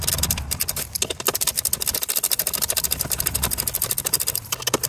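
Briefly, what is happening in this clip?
Irregular clinks, knocks and scrapes of bolts and the thin plastic factory skid plate being worked loose from underneath a CFMoto UForce 600.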